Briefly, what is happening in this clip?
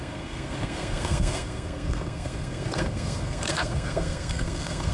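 Boat motor running steadily, with wind buffeting the microphone.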